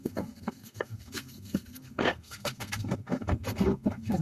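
Wooden rolling pin working a large sheet of chapati dough on a stone counter: scattered light clicks and knocks, with a louder knock about two seconds in and more near the end.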